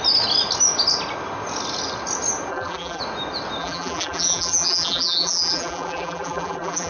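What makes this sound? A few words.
songbird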